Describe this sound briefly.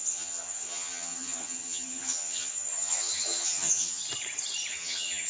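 Creek-side ambience.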